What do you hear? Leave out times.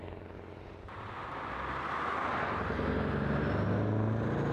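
Heavy diesel trucks driving past one after another.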